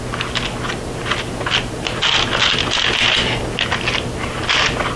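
A spoon spreading melted candy coating thick with crushed peppermint over wax paper on a metal baking sheet: a string of faint, quick scraping strokes, thickest about two to three and a half seconds in, with another near the end.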